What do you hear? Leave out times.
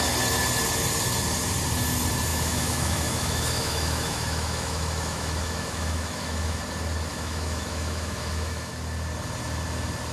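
Class 166 diesel multiple unit drawing into the platform: its diesel engines hum and its wheels run on the rails, growing louder as it approaches and passes.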